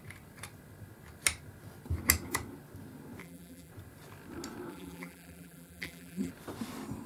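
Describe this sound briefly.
Small metal clicks and taps as the side cover of a Shakespeare 2700 all-metal spinning reel is worked against the housing; it will not seat because the anti-reverse lever inside has not yet caught its gear. The clicks come irregularly.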